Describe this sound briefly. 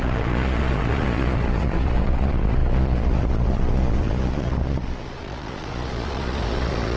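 2016 Armstrong Air 2.5-ton central air conditioner's outdoor unit running.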